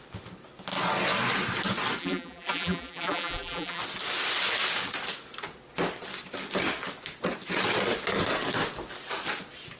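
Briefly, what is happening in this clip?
A large cardboard shipping box being opened by hand: plastic strapping and packing tape cut with a box cutter, with sharp snaps and scrapes.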